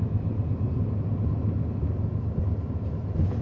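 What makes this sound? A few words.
bus engine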